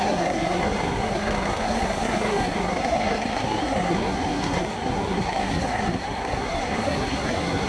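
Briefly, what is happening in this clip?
Kart engine running hard at racing speed, its pitch rising and falling as the kart brakes for corners and accelerates out of them.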